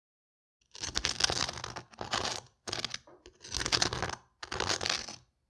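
Loud crunching of crisp pork crackling, in about six bursts roughly a second apart, starting about half a second in.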